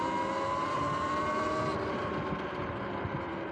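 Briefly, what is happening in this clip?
Sur-Ron X electric dirt bike's motor and drivetrain whining as it accelerates.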